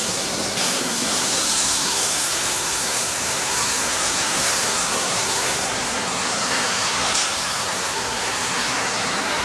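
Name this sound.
ambient noise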